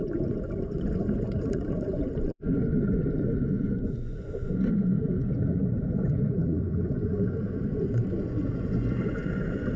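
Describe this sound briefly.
Underwater sound as picked up by a diving camera.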